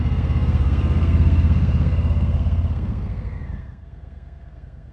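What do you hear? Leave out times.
Harley-Davidson V-twin motorcycle riding by.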